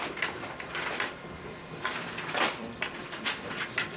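Scattered light clicks and knocks of objects being handled, with one louder knock about two and a half seconds in.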